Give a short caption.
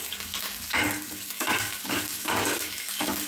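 Mustard seeds, green chillies and curry leaves sizzling in hot oil in a small steel pan.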